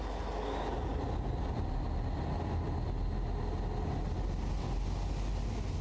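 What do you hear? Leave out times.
A boat's engine running steadily while wind buffets the microphone.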